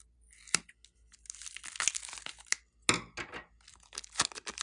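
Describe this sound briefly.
Slime being squeezed, stretched and pulled apart by hand.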